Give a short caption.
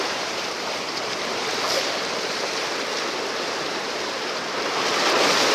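Sea waves surging and breaking against the concrete tetrapods of a breakwater, the wash rising and falling.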